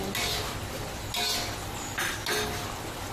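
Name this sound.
spatula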